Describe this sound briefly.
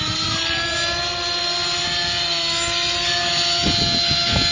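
Nitro RC helicopter (TSA Infusion 600N Pro) flying aerobatics.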